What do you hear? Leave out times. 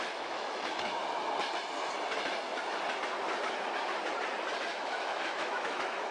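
Steady running noise of a Kyiv metro train, heard from inside the car: wheels on rails, with faint irregular clicks.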